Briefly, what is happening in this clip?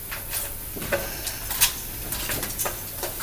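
Irregular plastic clicks and light knocks from a syringe being fitted into a PCA syringe pump, with a low steady hum underneath.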